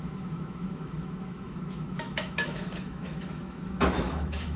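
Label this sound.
simmering sauce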